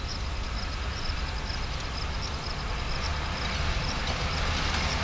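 Open-field background: a steady low rumble with faint high-pitched chirps repeating about three times a second.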